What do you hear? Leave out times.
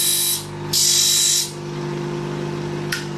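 Bench grinder with wood pressed against its wheel in several loud grinding bursts with short gaps, over its steady motor hum.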